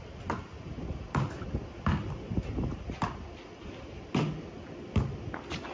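A basketball dribbled on a concrete driveway: single bounces about once a second, unevenly spaced.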